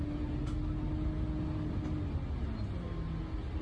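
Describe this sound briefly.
Isuzu Erga (2KG-LV290N3) city bus driving, heard from inside the cabin: a steady diesel engine drone over road noise.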